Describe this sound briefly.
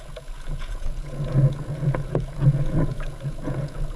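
Muffled underwater water movement heard through a submerged camera's waterproof housing, a steady low rumble with scattered knocks and bumps.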